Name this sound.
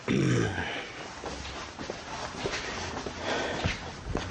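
footsteps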